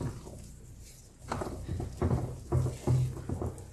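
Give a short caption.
Hand whisk beating thick cake batter in a glass bowl: a quick run of soft, wet strokes and clicks.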